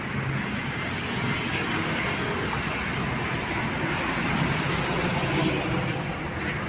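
Steady road traffic noise from cars passing along a busy city avenue, an even rumble without breaks.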